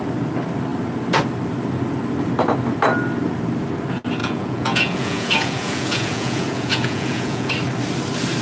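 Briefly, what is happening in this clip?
Stir-frying in a pan.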